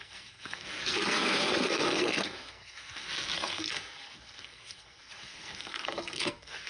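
A sponge soaked with Lime Ajax suds squeezed and wrung by gloved hands in a metal bowl: wet squelching and sloshing of the lather. One long squeeze about half a second in is loudest, followed by a few shorter squishes and one sharp squelch near the end.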